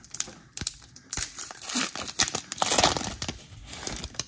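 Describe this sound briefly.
The wrapper of a 2022 Panini Select Football card pack being crinkled and torn open.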